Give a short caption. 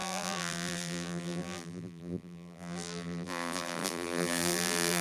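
Minicross motorcycle engine revving hard as it is ridden over the dirt track, its pitch repeatedly climbing and dropping with throttle and gear changes.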